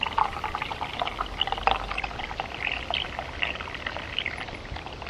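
Tea being poured into a cup, a steady trickling pour that cuts off suddenly near the end.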